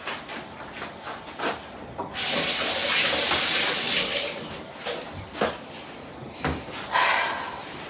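Handling noises of tiramisu assembly at a kitchen counter: a steady hiss lasting about two seconds, then a few light knocks of utensils and glassware.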